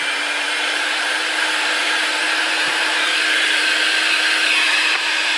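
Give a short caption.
Heat gun blowing steadily, shrinking heat-shrink tubing over cable joints.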